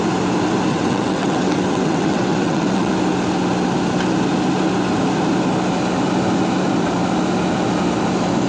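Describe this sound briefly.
Diesel engine of a JCB 3DX backhoe loader running steadily while its backhoe arm digs wet soil, with a few faint clicks.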